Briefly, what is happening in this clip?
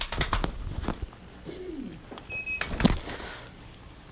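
Scattered knocks and clicks as a water bottle is handled and set into the gripper of a JACO assistive robotic arm.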